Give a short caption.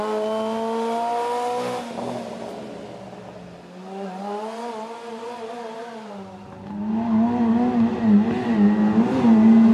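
Small hatchback race car's engine revving hard, its pitch climbing and dropping again and again as it shifts and lifts through the slalom course.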